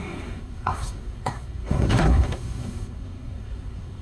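Kitchen knife chopping an onion on a plastic cutting board: two short, sharp strokes in the first half. A louder, deeper thud follows a little after halfway.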